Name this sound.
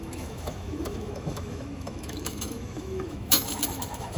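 pigeon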